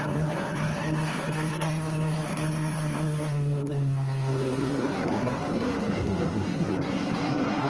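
Propeller aircraft engines droning steadily, with a low hum that drops a little in pitch about three and a half to four and a half seconds in.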